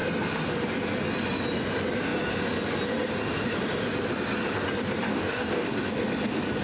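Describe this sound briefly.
A double-stack intermodal freight train rolling past at speed: a steady rumble and rattle of wheels on rails, with brief high-pitched squeals now and then.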